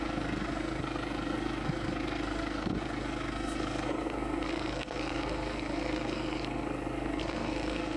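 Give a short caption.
Vehicle engine idling steadily, heard from inside the car, with a few short clicks and knocks over it.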